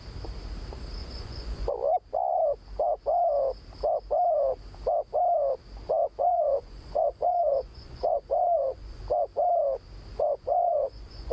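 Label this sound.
dove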